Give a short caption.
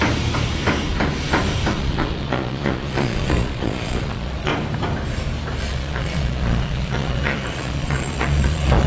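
Shipyard noise: a steady low engine or machinery hum.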